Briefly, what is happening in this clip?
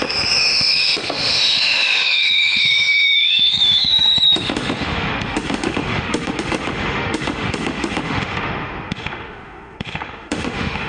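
Multi-shot fireworks cake firing a rapid, continuous string of launches and bursts.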